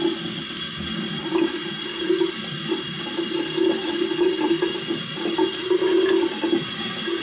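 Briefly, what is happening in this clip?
Bathroom tap running steadily into a sink, turned on suddenly, with irregular splashing as water is scooped onto the face to rinse it after a wet shave.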